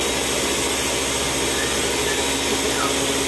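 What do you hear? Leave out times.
Countertop blender running steadily, blending soaked walnuts and hemp seeds.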